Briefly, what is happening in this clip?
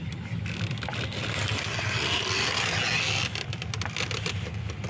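Domestic cat purring, a steady low rumble.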